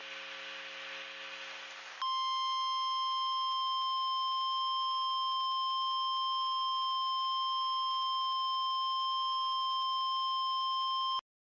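A harsh buzz ends about one and a half seconds in. An Emergency Alert System attention tone follows: one steady pitch held for about nine seconds, then cut off suddenly. It marks the start of a new warning.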